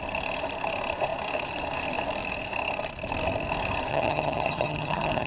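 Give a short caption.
Mountain bike rolling along a dirt singletrack, picked up by a handlebar-mounted camera: a steady rush of knobby tyres on dirt and wind over the microphone, broken by frequent small jolts and rattles as the bike hits bumps.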